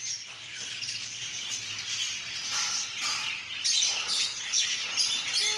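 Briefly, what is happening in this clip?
A dense, continuous chorus of many caged small birds (budgerigars, canaries and finches) chirping, twittering and squawking all at once.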